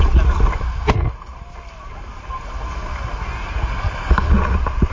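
Wind buffeting the microphone in gusts, strongest in the first second and again about four seconds in, over water sloshing around a clear plastic kayak, with a few sharp knocks.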